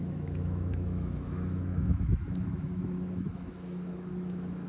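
Wright Stander ZK commercial stand-on mower's engine running steadily, a low even hum, with a few faint clicks.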